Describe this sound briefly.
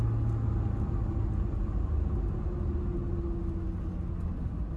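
Tofaş car's four-cylinder engine running through a loud aftermarket Konya-style exhaust, heard from inside the cabin.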